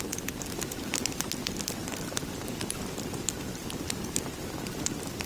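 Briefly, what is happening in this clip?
Campfire crackling quietly.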